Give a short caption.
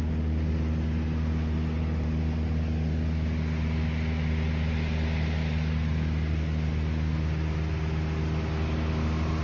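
Light aircraft's propeller engine droning steadily in flight, heard inside the cabin.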